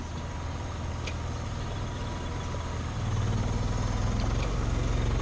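Steady low engine drone aboard an electrofishing boat, getting louder about three seconds in.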